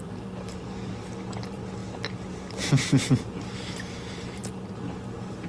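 A person quietly chewing a bite of microwave pepperoni pizza with a soft crust that is not crispy, with a short muffled vocal sound of three quick pulses about two and a half seconds in. A low steady hum runs underneath.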